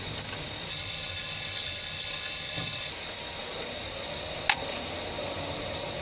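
Steady cabin noise inside a slowly moving police patrol car, with a faint high whine. A few small ticks come in the first two seconds, and one sharp click a little under five seconds in.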